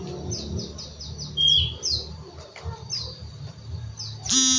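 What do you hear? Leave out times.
Sooty-headed bulbul (kutilang) chirping and calling from its cage in short high notes throughout.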